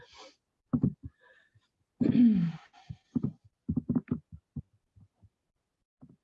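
Computer mouse clicks and soft knocks on a desk, with a brief low vocal murmur about two seconds in, followed by a quick cluster of clicks.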